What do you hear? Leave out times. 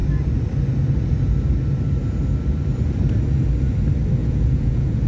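Steady low rumble of engine and airflow noise inside the cabin of a Boeing 737-800 on final approach, heard from a window seat beside its CFM56 engine.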